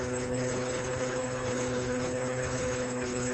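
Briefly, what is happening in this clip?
Onboard sound of a model airplane's motor and propeller running at steady cruise throttle, with a steady whine over wind rush.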